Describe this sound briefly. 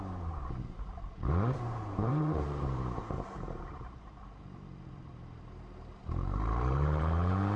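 Mercedes-AMG C43's twin-turbo V6 through an ARMYTRIX valved exhaust: several quick free revs.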